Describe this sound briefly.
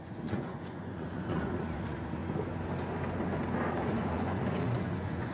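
Liebherr R954C high-reach demolition excavator's diesel engine running steadily under hydraulic load.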